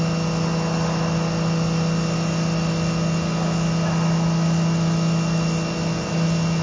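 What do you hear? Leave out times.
A steady low hum with a constant pitch, like a motor or electrical equipment running, unchanging throughout.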